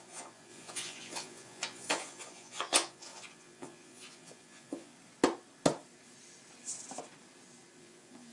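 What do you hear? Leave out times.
Wooden alphabet puzzle pieces knocking and clacking against the wooden puzzle board as they are handled and fitted in: a string of irregular light clicks.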